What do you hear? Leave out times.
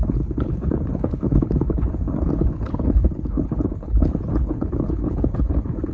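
Wheeled trash can pulled over a thick gravel driveway: a steady, loud rattling rumble of its wheels on the stones, with footsteps crunching on the gravel.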